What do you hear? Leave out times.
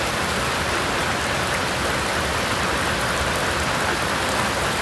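Heavy hurricane rain pouring down steadily on a lawn, trees and yard, an even unbroken hiss.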